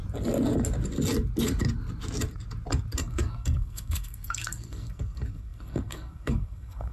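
Irregular drips and small sharp clicks at the float valve fitting in a cold-water header tank, over a low steady hum.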